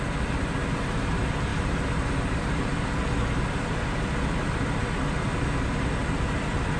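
Heavy wrecker tow truck's diesel engine running steadily close by, a constant even noise with no changes in speed.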